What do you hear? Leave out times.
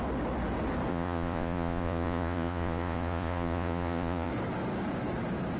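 Large diesel locomotive running loudly as it rolls slowly past at close range.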